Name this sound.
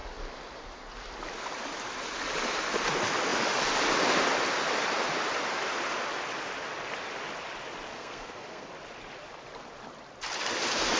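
ocean waves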